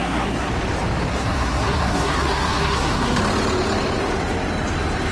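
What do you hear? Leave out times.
Tractor engines running steadily as tractors drive past in a parade.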